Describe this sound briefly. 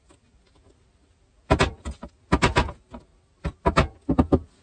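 Mallet tapping laser-cut wooden box parts together: quick runs of light knocks in several bursts, with pauses between them.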